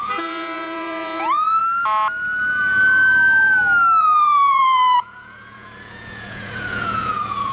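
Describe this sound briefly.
Emergency vehicle sirens from a fire engine and an ambulance driving past.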